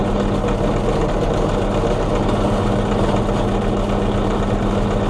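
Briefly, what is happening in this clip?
Benchtop drill press motor running steadily and loudly with a constant hum, as the bit drills small starter indents into a steel knife blank.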